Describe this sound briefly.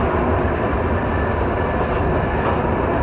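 Ore freight train's hopper wagons rolling past close by: a steady rumble of steel wheels on rail.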